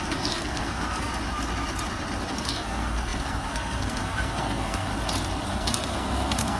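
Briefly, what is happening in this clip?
LGB garden-scale model train running on brass track.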